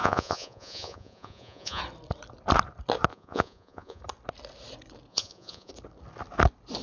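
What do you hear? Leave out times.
Close-miked chewing and lip-smacking of a mouthful of rice and fish curry, with sharp wet clicks and smacks at irregular intervals, a few of them much louder than the rest.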